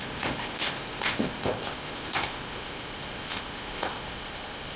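Small cardboard tiles being gathered up by hand: irregular light clicks and taps as they are picked up and knocked together, busiest in the first couple of seconds, then a few scattered taps.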